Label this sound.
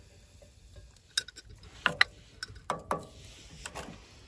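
cooking utensils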